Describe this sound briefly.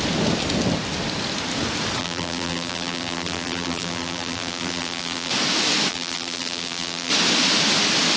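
Wind buffeting the microphone.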